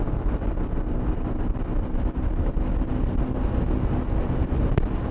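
Motorcycle engine running steadily at riding speed in sixth gear, with wind rushing over the microphone.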